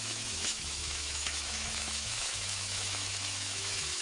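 Chopped greens sizzling steadily as they are pushed into hot fat in a cast-iron cauldron.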